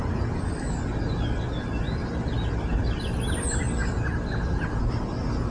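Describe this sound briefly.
Small birds chirping over a steady low outdoor rumble.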